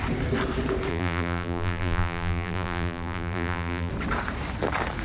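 Footsteps walking on a dirt road, irregular soft steps over a steady low rumble.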